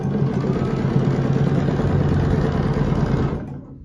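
Domestic sewing machine running at a steady speed while free-motion quilting clamshells along a quilting ruler, stopping shortly before the end.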